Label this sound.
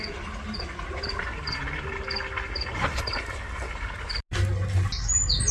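cricket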